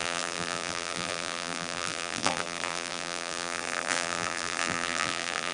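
Chicken pieces frying in oil in a pot: a steady sizzle with a few sharper crackles, the sound of the meat's own water cooking off as it starts to fry.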